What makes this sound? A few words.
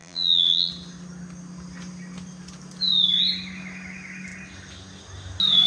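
bird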